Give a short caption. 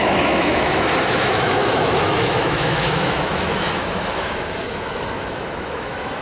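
Boeing 737-800 airliner's CFM56-7B jet engines on landing approach, passing by.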